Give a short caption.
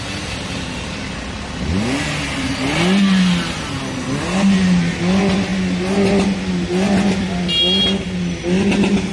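Motor vehicles driving through deep floodwater on a road: engines running over a steady wash of water.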